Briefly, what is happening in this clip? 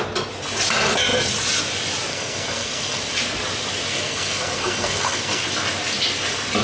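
Pots, pans and cutlery clattering in a kitchen sink as they are washed.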